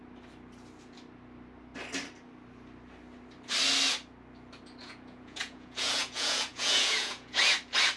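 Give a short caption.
Cordless drill run in short trigger bursts.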